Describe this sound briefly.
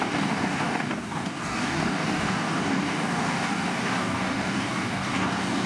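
Shantui DH17C2 crawler bulldozer's diesel engine running steadily under load as it pushes and spreads dirt.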